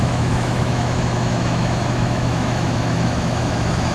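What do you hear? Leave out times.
Tracked rice combine harvester's diesel engine running steadily as the machine drives on its crawler tracks.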